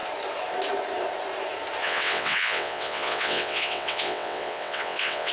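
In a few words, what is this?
fabric handling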